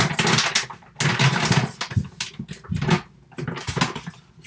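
Stiff stand-up bag of coconut sugar crinkling and rustling as it is handled and set down, in irregular crackling bursts with short gaps.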